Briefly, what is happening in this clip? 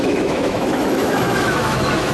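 Railroad crossing bell dinging steadily.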